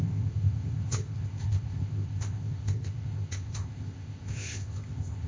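A low steady hum with faint, scattered small clicks and a brief rustle about four and a half seconds in.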